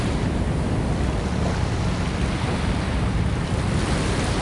隘門海灘, Penghu County - In the beach
In the beach, Sound of the waves
Zoom H2n MS +XY
Penghu County, Husi Township, 澎20鄉道, 21 October, 08:23